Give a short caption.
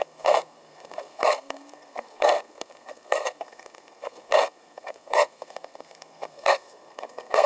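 Embroidery needle and thread drawn through cotton fabric stretched taut in a hand-embroidery hoop.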